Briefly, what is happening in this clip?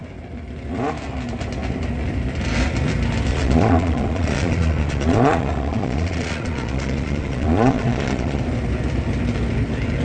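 Superbike engine idling.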